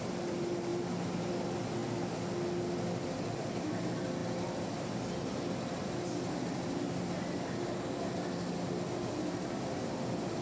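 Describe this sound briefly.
MTR M-Train electric multiple unit standing at an underground platform: a steady hum with several held tones.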